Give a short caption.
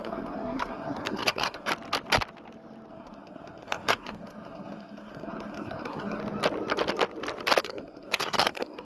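Lime electric scooter rolling along a street: a steady whine over wheel and road noise.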